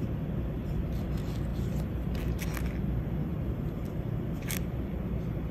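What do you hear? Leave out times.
Fine-tip inking pen scratching lightly across sketchbook paper in a few short strokes, over a steady low hum.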